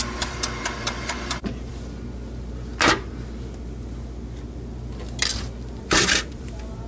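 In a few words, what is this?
toaster oven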